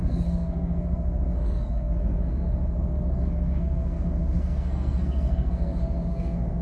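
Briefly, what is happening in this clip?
A stopped passenger train's on-board equipment humming steadily over a low rumble.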